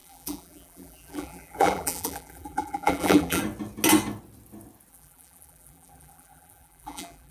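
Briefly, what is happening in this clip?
Steel slotted skimmer knocking and scraping against a small stainless steel pan as fried gulab jamun are scooped out of the oil.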